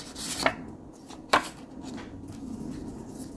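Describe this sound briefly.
Hands handling trading cards and their paper packaging: scattered light clicks and rustles.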